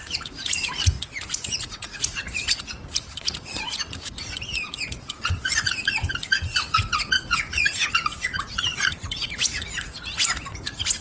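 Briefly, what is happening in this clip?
Imitation birdsong made with household objects like kitchen utensils, combs and springs: a dense, continuous chorus of short high chirps and twitters, mixed with many sharp clicks.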